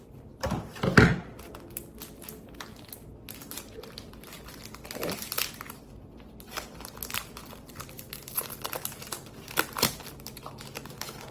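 Foil Pokémon booster-pack wrapper crinkling and crackling as it is cut open with scissors and handled in gloved hands, with a louder crackle about a second in.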